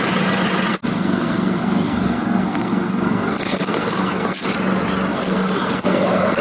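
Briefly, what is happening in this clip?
Citroen C3's 1.2-litre three-cylinder PureTech petrol engine idling with a steady low hum.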